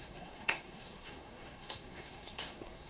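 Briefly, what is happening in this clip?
Close-up eating sounds: wet lip smacks and mouth clicks of chewing mutton liver curry and roti, about a dozen sharp irregular clicks over a steady low background hum.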